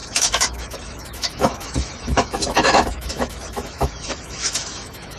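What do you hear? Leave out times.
Sped-up workbench handling noise: quick, irregular clicks, taps and rubs as a hand arbor press is worked and a leather sheath piece is moved about on the wooden bench.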